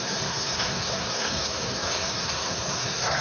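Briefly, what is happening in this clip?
Food frying in a pan, a steady sizzle.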